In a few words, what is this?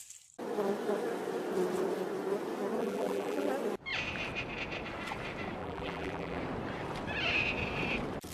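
animals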